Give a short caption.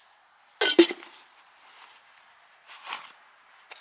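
Metal camp cookware and a canister stove being handled: scattered clinks and knocks of pot, lid and stove parts.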